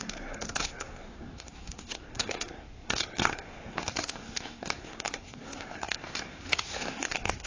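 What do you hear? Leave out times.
Plastic wrapper of a Pokémon trading card booster pack crinkling with irregular sharp crackles as it is handled and torn open by hand.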